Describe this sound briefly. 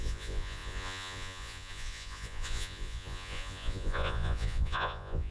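Wind buffeting the microphone and sea noise aboard a small outrigger fishing boat: a heavy, gusty rumble with scattered knocks.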